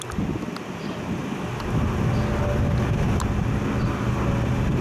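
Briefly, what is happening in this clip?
Car engine idling with street traffic noise.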